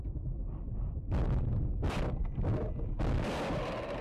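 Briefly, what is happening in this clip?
Steady road and engine noise inside a car.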